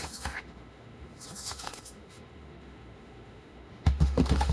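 Cat's paw clawing and batting at a cardboard box: short scratchy rustles, then a louder rapid flurry of scratches and thumps near the end.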